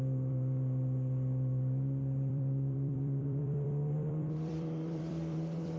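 Jet ski engine running at speed, its note rising slowly and steadily. About four seconds in, a rushing hiss of water and spray joins it.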